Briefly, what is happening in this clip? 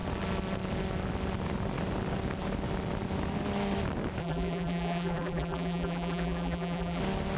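DJI Phantom 2 quadcopter's motors and propellers whirring steadily as heard from the GoPro mounted on it, with wind rushing over the microphone.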